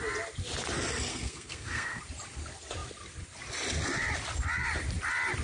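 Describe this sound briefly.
Crows cawing: a series of harsh caws.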